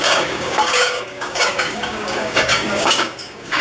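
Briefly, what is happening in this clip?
Stick arc welding on steel cowbell parts: the arc crackles and spits over a steady low hum.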